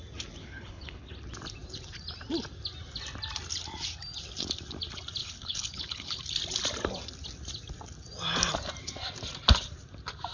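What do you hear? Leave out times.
Water splashing and sloshing as a fish caught on a hand line thrashes at the surface and is hauled to the bank, with scattered clicks and two sharp thumps.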